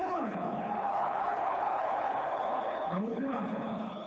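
Concert crowd cheering and yelling for about two and a half seconds, until a man's voice on the mic cuts back in near the end.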